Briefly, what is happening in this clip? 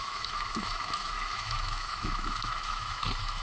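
Underwater ambience: a steady hum over a low rumble, with many scattered faint clicks and crackles.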